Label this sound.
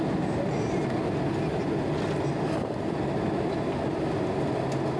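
airliner cabin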